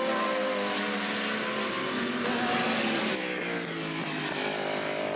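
1000cc superbike racing engines running at high revs, several at once, with one bike passing and its pitch dropping about three and a half seconds in.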